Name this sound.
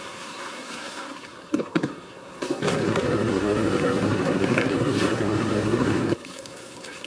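concrete mixer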